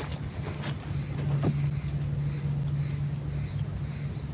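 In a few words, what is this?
insect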